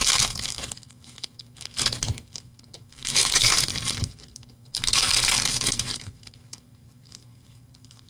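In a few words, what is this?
card pack wrapper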